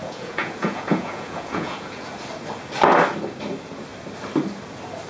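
Handling noises of plastic hose and small fittings on a workbench: a few soft knocks and clicks, with one sharp knock about three seconds in.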